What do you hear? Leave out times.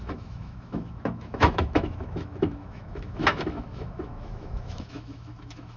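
Clicks and knocks of a UTV's plastic bed side panel and its fasteners being fitted back in place.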